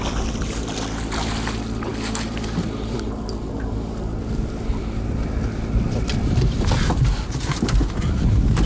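A hooked fish splashing beside an aluminium boat and being scooped into a landing net, then knocks and thumps as the net and fish come aboard, loudest in the last few seconds. Under it runs the low, steady hum of the idling outboard.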